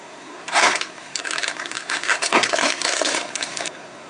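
A small cardboard toy box and its packaging being torn open and handled, crinkling and rustling in a run of short bursts from about a second in until near the end, with one sharp click about halfway through.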